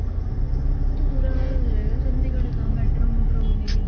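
Steady low rumble of a car's engine and road noise, heard from inside the cabin while moving slowly in heavy traffic. A single sharp click comes just before the end.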